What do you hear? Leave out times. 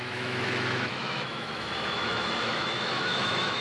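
Motorcycle engine on an old film trailer's soundtrack, a steady drone whose pitch sinks slightly.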